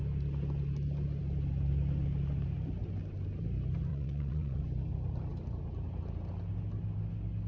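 Pickup truck driving on a dirt trail: a steady engine note with tyre and road noise. The engine note shifts about three seconds in.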